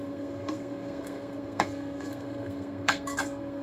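A ladle stirring thick moong dal in a stainless steel pot, with soft squelches and a few light clicks of the ladle against the pot, over a steady hum.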